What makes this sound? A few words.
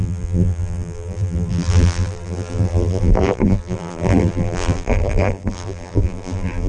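handling noise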